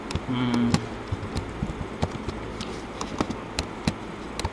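Typing on a computer keyboard: irregular key clicks over a steady low background hum.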